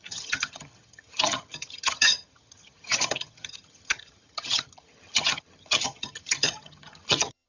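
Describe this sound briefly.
Hands working slime: first a thick, sticky slime squished and poked by fingertips, with rapid wet clicks and squelches. After a short break, hands stir soft cubes in a basin of water, sloshing and dripping.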